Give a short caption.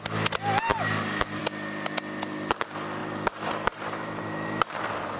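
Firework going off in a rapid, irregular string of sharp crackling pops.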